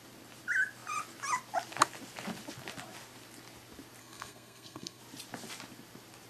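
Three-week-old Pyrenean Shepherd puppies giving a few short, high whimpering squeaks about half a second in, followed by faint scattered clicks.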